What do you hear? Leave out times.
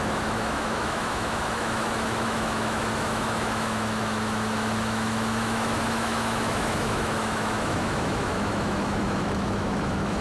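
The electric motor and propeller of a Multiplex FunCub RC plane, heard from its onboard camera in flight: a steady drone whose pitch shifts slightly now and then, under heavy wind rush on the microphone.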